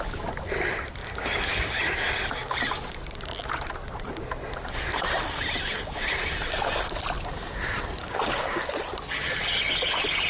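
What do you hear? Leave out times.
Water lapping against the hull of a small fishing boat, over a steady low rumble of wind, with scattered light clicks and taps.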